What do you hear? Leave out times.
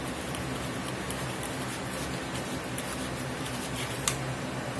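A metal spoon stirring and scraping inside a stainless fine-mesh strainer held in a pot of chili sauce, working flour through the mesh, heard as a few faint light clicks and scrapes over a steady low hum.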